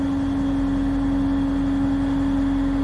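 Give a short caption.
Large car ferry's engines running: a steady deep hum over a low rumble.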